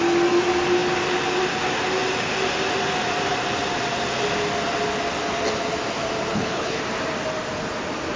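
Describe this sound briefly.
New Shuttle rubber-tyred guideway train pulling away, its motors whining in two tones, one slowly rising and one slowly falling.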